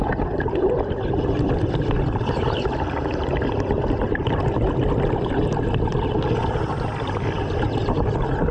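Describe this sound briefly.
Steady underwater gurgling and bubbling from a diver's breathing, with scattered small sharp clicks.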